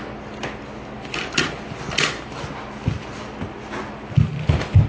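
Irregular knocks and clicks, then two heavy thumps about half a second apart near the end, which are the loudest sounds.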